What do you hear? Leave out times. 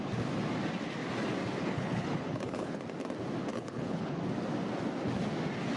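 Mascletà: a dense, unbroken barrage of firecracker bangs, strings of masclets going off in rapid succession.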